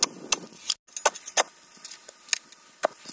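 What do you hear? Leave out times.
Clamshell post-hole digger working a hole in hard red clay: many sharp, irregular clinks and knocks as the steel blades are driven in, with stretches of scraping and crunching soil.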